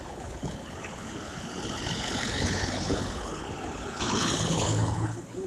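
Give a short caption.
Street sounds.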